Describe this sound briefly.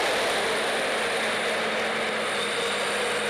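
Caterpillar hydraulic excavator's diesel engine running steadily, loud and unbroken.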